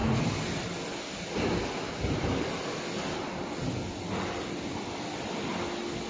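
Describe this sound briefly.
Machinery of a stainless-steel lunch tray production line running: a steady mechanical noise with a low hum, swelling louder a few times.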